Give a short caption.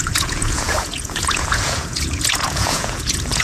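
Kayak paddle strokes on calm water: the blades dipping in and water dripping and trickling off them in a steady rhythm.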